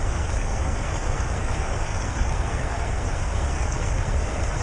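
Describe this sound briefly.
Small tidal creek trickling steadily over a gravel bar, with a low steady rumble underneath.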